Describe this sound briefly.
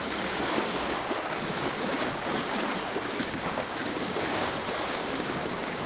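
Shallow river water rushing and splashing, stirred by an elephant and its handler wading through it; a steady wash of water noise.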